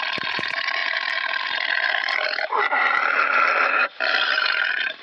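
Tiger vocalizing: a long, rough growling call, then shorter ones with brief breaks between them.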